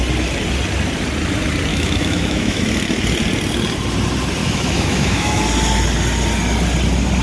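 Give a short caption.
Road traffic of cars and motorcycles driving over a level crossing: a steady engine and tyre rumble.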